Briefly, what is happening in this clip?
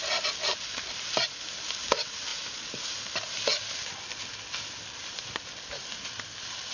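Fried rice sizzling in a steel wok while a metal ladle scrapes and clinks against the pan over and over.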